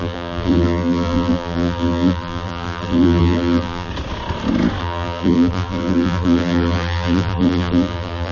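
Dirt bike engine revving up and down over and over, the throttle going on and off about once a second as the bike is ridden through tight singletrack.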